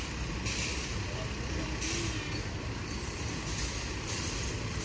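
Steady low rumble of idling diesel bus engines, with a stretch of hissing from about a second in.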